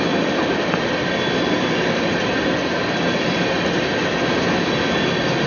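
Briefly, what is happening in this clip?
A string of railroad tank cars rolling past: a steady rumble of steel wheels on rail with a continuous high-pitched metallic squeal and some clickety-clack over the rail joints.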